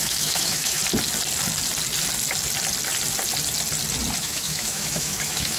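Crawfish frying in bubbling fat in a metal pot: a steady sizzle with scattered crackles, and one brief knock about a second in.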